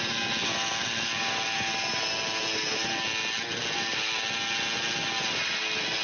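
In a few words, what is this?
power tool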